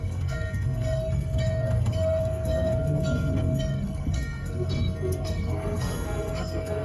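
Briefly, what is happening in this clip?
Norfolk & Western 611, a Class J steam locomotive, heard up close.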